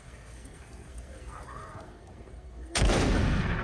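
Low steady rumble, then about three seconds in a sudden loud burst of noise that fades away over about a second.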